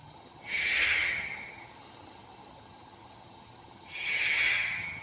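Two forceful breaths, each about a second long and about three and a half seconds apart, from a man doing prone dorsal raises: a breath pushed out with each lift of the upper body.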